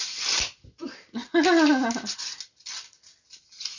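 A woman's short exclamation, "ukh", its pitch rising and then falling, after a brief hiss; faint handling rustles and light clicks follow.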